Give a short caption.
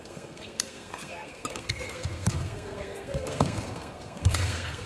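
Badminton rally in a hall.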